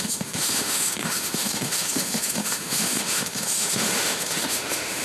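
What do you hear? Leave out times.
Irregular rustling and scratching with scattered light clicks and knocks: a small puppy scrabbling and playing on the fabric floor and mesh walls of a pop-up playpen, a hand rubbing and wrestling with it.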